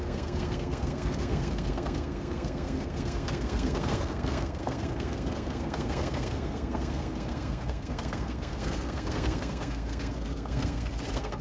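A 2020 Kia 4x4 heard from inside the cabin while driving over a gravel dirt road: a steady engine drone and tyre rumble, with frequent clicks and rattles from gravel and bumps. It gets a little quieter near the end.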